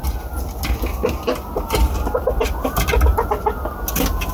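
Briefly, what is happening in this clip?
Red junglefowl hybrid chickens clucking softly, with short clicks from the birds moving on the perch and bedding. Behind them a siren wails, its pitch rising and falling over and over.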